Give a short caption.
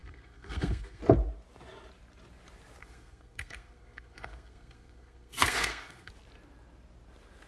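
Pine cabinet parts being handled and knocked into place.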